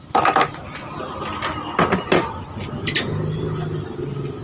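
Several sharp knocks and clicks of handling, about half a second in and again twice around two seconds in, as the camera is repositioned; a faint steady low hum starts a little past three seconds.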